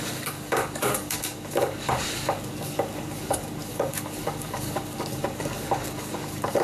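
A small self-tapping screw being driven into a wooden slat: a run of irregular light clicks and creaks, about two or three a second, with a somewhat louder click near the end.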